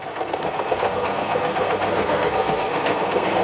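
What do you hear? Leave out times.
Janome New Home 110 electric sewing machine running steadily, stitching through thick layers of denim and sailcloth.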